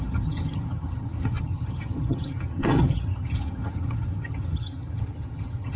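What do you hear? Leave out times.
A car door is unlatched and opened with a few sharp clicks.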